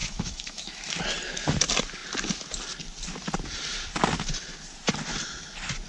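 Winter hiking boots crunching through deep snow in uneven, irregular footsteps while crossing a small stream on snowy rocks.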